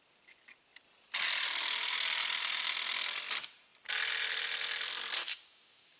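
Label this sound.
drill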